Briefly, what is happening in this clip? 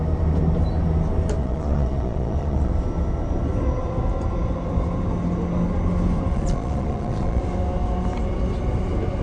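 Electric commuter train heard from inside the car, on a JR Yokohama Line E233-series set.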